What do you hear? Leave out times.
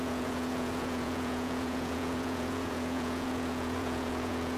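Airboat engine and propeller running at steady speed: a loud, even drone at one pitch.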